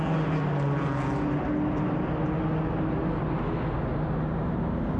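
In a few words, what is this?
race car engine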